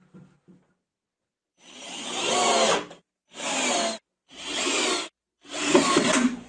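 Cordless drill boring holes through a wooden batten in four runs of about a second each, the motor pitch wavering under load, with short pauses between. A few light knocks come before it, as the wood is set against the wall.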